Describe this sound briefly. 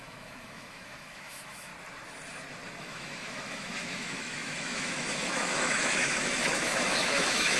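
A steam train approaching along the line.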